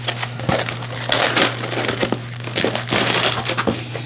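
Foam packing insert being handled and pushed down into a cardboard shipping box: irregular rustling, rubbing and sharp crinkling clicks, over a steady low hum.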